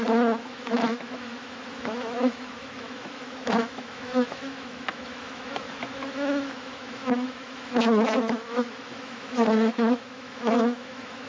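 Honey bees buzzing around an opened hive, a steady hum with individual bees flying close past the microphone several times, each pass a louder buzz that bends up and down in pitch. A few short clicks come in between.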